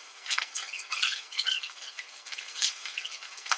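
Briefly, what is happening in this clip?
Plastic bags and packing gear rustling and crinkling in irregular bursts as they are handled and sorted.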